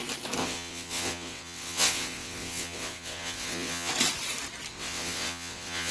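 Gift wrapping paper being ripped and crumpled by hand: a steady crackling rustle broken by sharp tearing rips every second or so.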